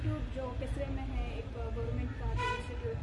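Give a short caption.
Background ambience: a steady low rumble with faint voices of people talking nearby.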